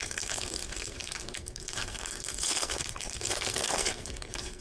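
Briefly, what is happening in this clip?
Foil trading-card pack wrappers crinkling and tearing as packs of Panini Select basketball cards are ripped open, in uneven spurts of crackling.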